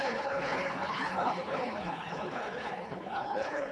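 Several people talking over one another in a group discussion: overlapping, indistinct chatter.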